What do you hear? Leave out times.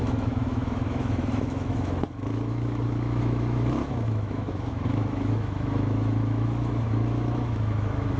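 Kymco 300 quad's engine running close to the microphone at a fairly steady trail pace. The engine note dips and rises several times as the throttle is eased and opened.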